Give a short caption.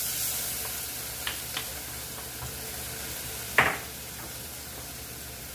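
Tomato paste and onion-spice sauce sizzling as it fries in a steel saucepan, with a wooden spoon stirring.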